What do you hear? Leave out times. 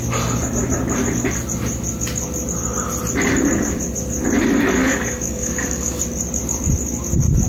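Cricket chirping in a continuous, steady high-pitched trill.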